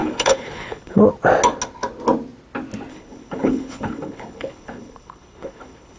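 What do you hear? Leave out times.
Irregular light clicks and metallic knocks from a mill spindle being turned by hand, with the belt slack, to start a tap into a hole while the quill is fed down by a quill wheel.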